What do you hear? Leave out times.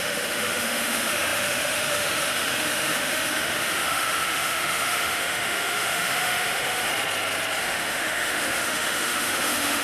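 John Deere 5310 tractor's three-cylinder turbo diesel engine running steadily at low speed as the tractor is driven, its pitch dipping and rising slightly now and then.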